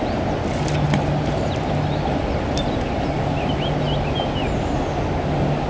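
Steady low outdoor rushing noise with a faint low hum, while a small bird chirps a few times, faintly, about three and a half to four and a half seconds in. There are a few light clicks.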